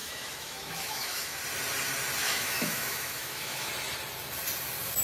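Steady workshop machinery noise, a hiss over a low hum, with a light knock about two and a half seconds in. A thin high whine starts near the end.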